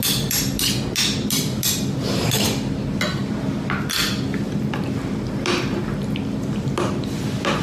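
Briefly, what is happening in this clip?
Metal fork clinking and scraping against a glass container while mashing and stirring flaked tuna with mayonnaise.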